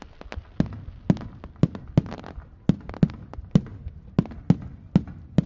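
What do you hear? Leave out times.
Fireworks display.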